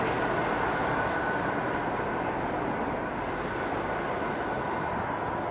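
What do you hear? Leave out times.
CSX freight train led by GE ES44AH and ET44AH diesel locomotives passing at speed.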